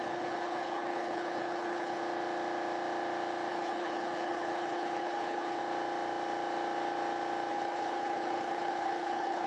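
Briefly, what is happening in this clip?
A steady machine drone at a constant pitch.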